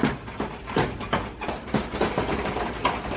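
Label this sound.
spoon and pot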